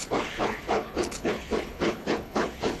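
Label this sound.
steam locomotive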